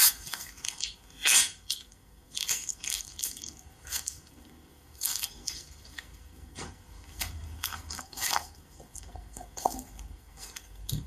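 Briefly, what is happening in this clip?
Plastic zip-lock bags crinkling and crackling as they are handled and squeezed out over a glass bowl.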